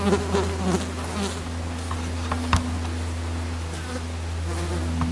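Flying insects buzzing close to the microphone, a steady hum that wavers in pitch, with a faint click about two and a half seconds in.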